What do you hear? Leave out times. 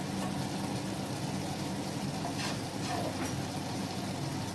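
Steady low kitchen rumble under the cooking pot on a gas stove, with a couple of faint light ticks as toppings are scattered onto the rice.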